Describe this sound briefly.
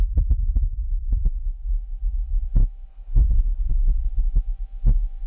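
Wind on Mars picked up by the Perseverance rover's microphone, with the rover's own noise filtered out: a gusty low rumble with scattered pops.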